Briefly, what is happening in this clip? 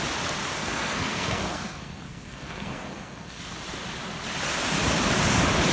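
Sea waves washing onto the shore in slow swells.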